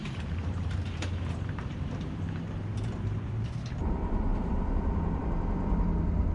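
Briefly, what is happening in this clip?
A heavy-duty pickup towing a fifth-wheel RV trailer pulls away across a parking lot, with engine and tyres running.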